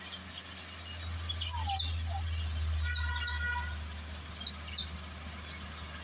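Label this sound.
rooster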